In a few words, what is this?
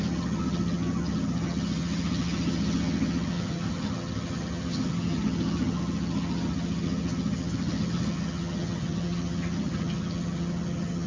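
motor hum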